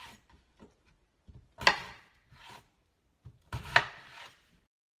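Chef's knife cutting red potatoes into chunks on a cutting board: two sharp knocks of the blade striking the board about two seconds apart, each followed by a softer rub.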